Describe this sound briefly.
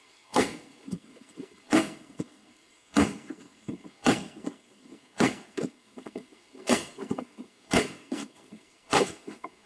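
Machete chopping into bamboo.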